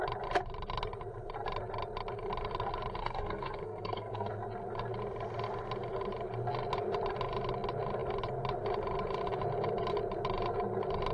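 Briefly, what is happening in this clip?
Steady rumble and rush of a bicycle rolling along an asphalt street, picked up muffled through an action camera's waterproof housing, with many small rattles and clicks from the bumps of the ride.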